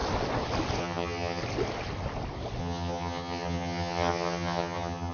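Steady rushing of wind and small waves at the water's edge, with a low rumble of wind on the microphone.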